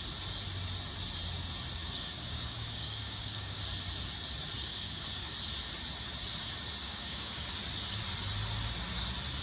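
Dog-day cicada singing its mating call: a steady, unbroken high-pitched buzz, with a low rumble underneath.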